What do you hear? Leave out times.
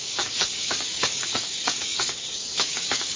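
Three-servo hexapod robot walking: its hobby servos whir with a steady high hiss, and its legs click regularly as it steps.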